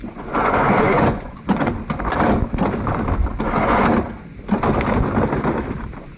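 A push lawn mower, its engine not running, rolled back and forth against a tree stump that sticks up too high for it to clear. The mower deck and wheels scrape and knock in several short bursts.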